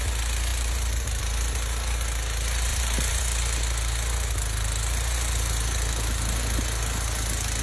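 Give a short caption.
A vehicle engine running steadily with a low rumble, towing a plastic sled over snow, with a constant hiss over it.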